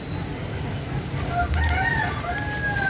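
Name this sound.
rooster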